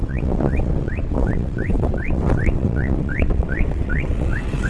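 A bird's short rising whistled notes, repeated about three times a second, starting just after the beginning, over steady wind noise on the microphone, which is the loudest sound.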